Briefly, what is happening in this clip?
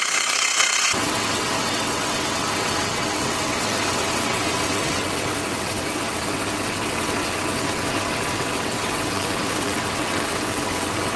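Furukawa crawler rock drill rig running and drilling into rock: a loud, dense mechanical din of the engine and the working drill, steady within each stretch but changing abruptly a few times.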